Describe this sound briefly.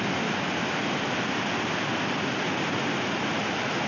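Steady rush of a wide waterfall cascading down stepped rock ledges.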